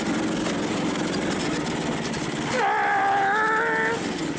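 Small single-cylinder Briggs & Stratton 144cc engine of a homemade go-kart-based truck running as it drives. For about a second and a half past the middle, a steady higher-pitched tone with a slight waver sounds over the engine.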